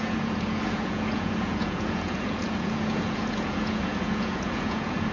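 Chopsticks lightly clicking against a ceramic noodle bowl, one sharp click about a third of half a second in and a few faint ticks after, over a steady low hum.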